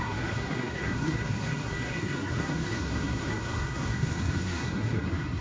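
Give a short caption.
Double-stack intermodal well cars of a freight train rolling past close by: a continuous heavy rumble of steel wheels on rail, with a steady high-pitched tone over it.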